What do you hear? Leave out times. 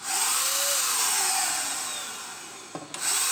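Ingco cordless electric paint spray gun's motor and fan running as the trigger is pulled: a short spin-up that winds down, a click.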